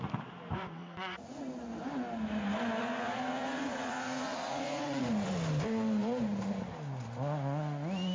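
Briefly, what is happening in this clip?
Rally cars driven flat out on a tarmac stage, one after another, engines revving high and dropping repeatedly through gear changes and lifts, with tyre squeal as they corner.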